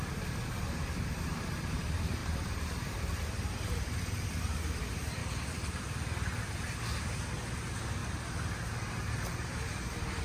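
Steady low rumble of background street traffic.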